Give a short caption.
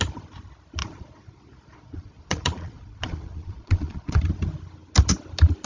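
Computer keyboard keys clicking as a short command is typed.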